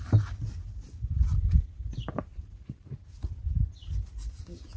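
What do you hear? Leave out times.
Stones knocking and scraping as they are wedged around the base of a wooden post, a few sharp knocks.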